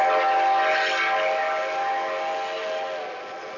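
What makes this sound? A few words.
steam whistle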